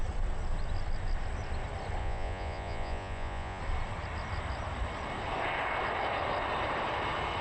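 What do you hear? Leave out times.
Airbus A320neo airliner on final approach.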